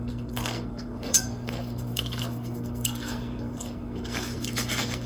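Close-up chewing of a mouthful of crunchy raw salad, with irregular crisp crunches and a sharp click about one and a half seconds in. A cluster of crunches comes near the end.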